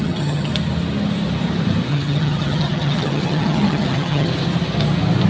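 Steady low rumble of motor traffic, with a few faint clicks.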